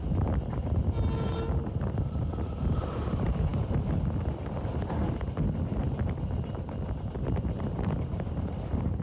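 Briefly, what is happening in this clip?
Passenger train running, heard from on board as a loud low rumble and rush.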